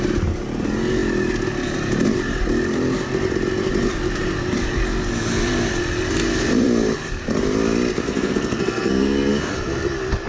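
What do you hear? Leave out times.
Yamaha YZ250X two-stroke dirt bike engine running hard under throttle, heard close up from the rider's seat.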